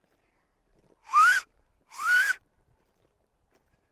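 Two short, loud, breathy whistles about a second apart, each rising in pitch, made close to the microphone.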